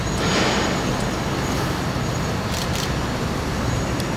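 Steady mechanical workshop background noise, with a short hiss about half a second in and a few light clicks near three seconds.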